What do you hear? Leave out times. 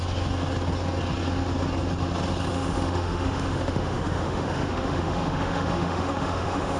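MBTA MP36PH-3C diesel-electric locomotive hauling a commuter train of bilevel coaches past, with a steady deep engine-and-rail rumble.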